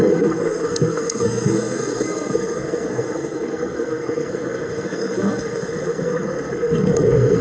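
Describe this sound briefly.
Underwater sound of a scuba diver breathing through a regulator.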